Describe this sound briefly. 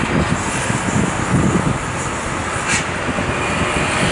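Boeing 747-400F jet engines running at taxi power as the freighter rolls along the taxiway: a steady distant rumble with hiss and a faint high whine, with a few short sharp clicks.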